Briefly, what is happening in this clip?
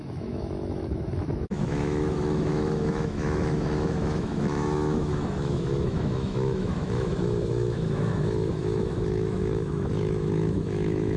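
Kawasaki KLX110 pit bike with a 143 cc big bore kit, its single-cylinder four-stroke engine running under throttle as it rides, heard from on the bike.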